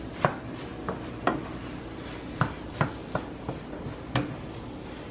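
Spoon stirring cauliflower fried rice in a stainless steel skillet, giving irregular sharp clinks and scrapes against the pan, about seven in all.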